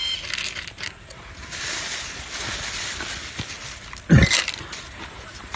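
Handling noise and rustling as bait is pressed by hand into the hopper of a plastic mini bait boat. About four seconds in there is one short, loud sound that falls in pitch. A high steady tone stops just after the start.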